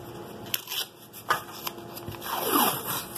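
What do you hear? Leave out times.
Blue painter's tape being pulled off its roll and pressed down onto a wooden board, with rustles and light clicks of hands working the tape and paper.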